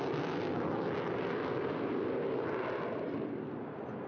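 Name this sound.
fighter jet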